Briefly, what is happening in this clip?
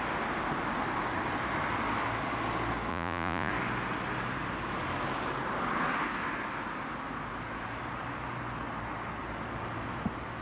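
Road traffic: cars passing by, a steady rush of tyre and engine noise with a few swells as cars go past.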